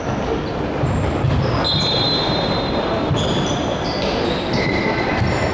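Futsal being played on an indoor sport court: the ball thudding off players' feet a few times, with sneakers squeaking repeatedly on the court floor, one long squeak about one and a half seconds in, all echoing in a large hall.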